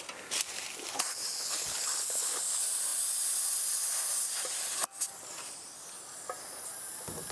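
Compressed air hissing steadily from a portable air tank's hose chuck held on a tyre valve stem, air leaking out around a worn chuck end. A click about five seconds in, after which the hiss is quieter.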